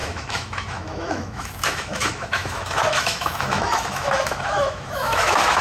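Six-week-old American bully puppy fussing while its mouth is held open for dewormer paste: small grunts and whimpers mixed with wet clicks and smacks of its mouth, loudest near the end.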